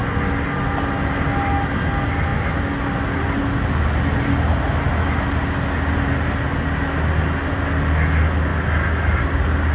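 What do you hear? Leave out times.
Steady low rumble of road traffic echoing through a concrete storm-drain tunnel.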